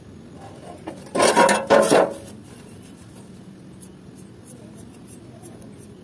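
A quick run of loud metal scrapes and knocks, as a steel bar and a stainless pipe are shifted on a steel worktable, about a second in, lasting about a second. Later, faint light ticks of a marker tip drawing lines on the pipe.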